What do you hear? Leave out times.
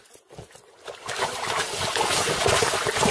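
A large hooked fish thrashing and splashing in shallow water at the shore, joined by a man wading in after it in rubber boots.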